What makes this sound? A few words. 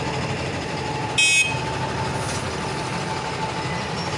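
truck engine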